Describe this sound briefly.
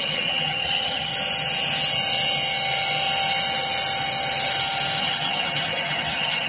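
CNC router spindle driving a 120 mm saw blade through a wooden board.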